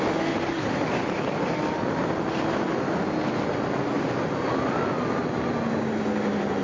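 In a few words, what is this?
motorcycle engine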